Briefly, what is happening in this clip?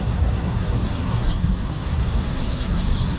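Wind rumbling on the microphone.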